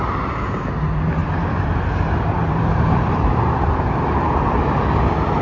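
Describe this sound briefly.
Steady outdoor road-traffic noise, with a low hum that comes and goes.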